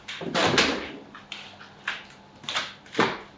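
Raw horse meat being handled by hand and dropped into a plastic crate: a series of wet slaps and knocks, the loudest about a second in, over a faint steady hum.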